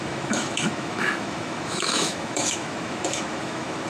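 A metal fork clicking and scraping against a plate as food is picked up, a few short sharp sounds spread across the few seconds with a longer scrape about two seconds in, and chewing in between.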